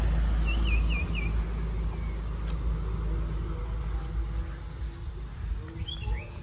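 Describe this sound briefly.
Low motor rumble slowly fading away.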